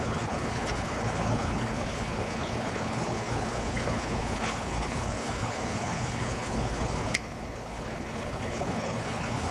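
Hand tools working on an HP inkjet printer's internal parts: a few small clicks and one sharper snap about seven and a half seconds in, over a steady background rumble.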